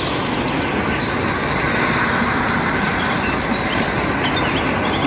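Steady road traffic noise from cars on the road, an even wash of sound with no single loud event.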